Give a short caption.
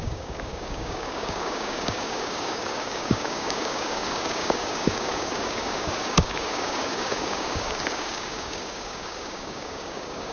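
Heavy shower rain of large drops pattering steadily on a maize field's leaves, with scattered sharp taps of single drops.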